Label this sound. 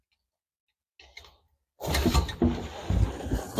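handling noise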